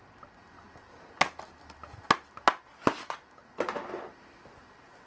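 Makeup palettes being handled over an open train case: a handful of sharp clicks and taps, then a short scraping rustle.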